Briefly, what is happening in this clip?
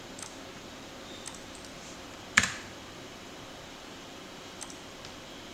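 Computer keyboard keystrokes.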